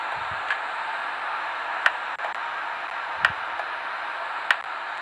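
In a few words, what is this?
hiss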